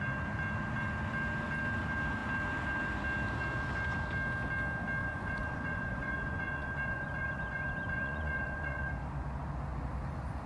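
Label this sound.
train horn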